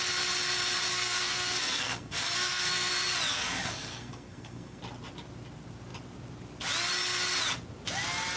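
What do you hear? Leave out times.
Cordless drill-driver running in four short bursts, screwing into the printer's sheet-metal frame.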